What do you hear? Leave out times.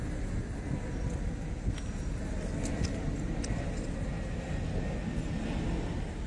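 Steady low rumble of distant road traffic mixed with wind on the microphone.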